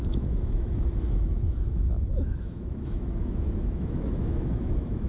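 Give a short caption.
Wind buffeting the microphone of a body-worn action camera: a steady low rumble.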